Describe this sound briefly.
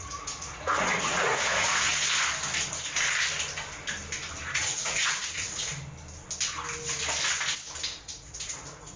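Water poured from a plastic mug over the face and hair, splashing down in a series of pours with short gaps between them.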